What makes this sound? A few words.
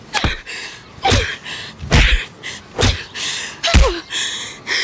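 punches and gasping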